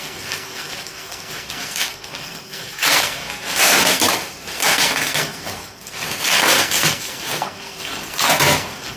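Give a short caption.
Clear plastic wrapping film crinkling and rustling as it is handled around a folding aluminium ladder, with a few knocks.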